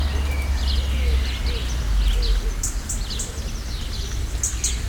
sunday morning village ambience, it has rained
(Sony PCM D50, DPA4060)
Beselich, Germany